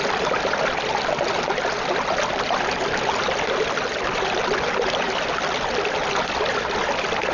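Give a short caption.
Steady sound of running water, like a flowing stream, even and unbroken, thin and hissy with little low rumble.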